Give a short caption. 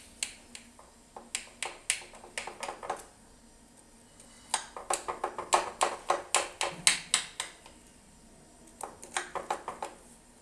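Knife sawing through a crusty brownie slab in a glass baking dish.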